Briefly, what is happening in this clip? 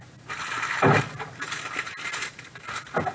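Hands handling trading cards and foil card packs on a tabletop.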